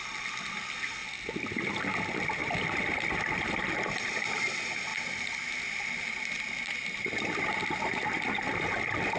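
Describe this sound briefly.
Scuba diver's regulator breathing, heard underwater.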